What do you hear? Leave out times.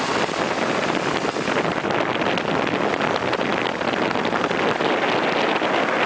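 Steady engine and road noise from inside the cabin of a moving Mahindra Scorpio SUV.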